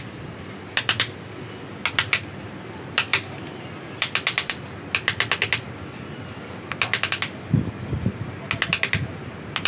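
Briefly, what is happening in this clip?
Wooden mallet tapping a carving chisel into the wood of a bonsai trunk. The taps come in quick bursts of several light strikes, with short pauses between bursts.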